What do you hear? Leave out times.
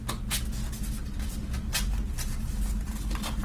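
Hands folding shut a cardboard pack of rolling papers and filter tips: light paper and card rustling with a few sharp little taps and clicks of the flaps.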